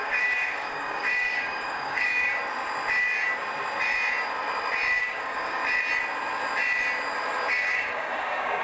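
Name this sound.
reversing beeper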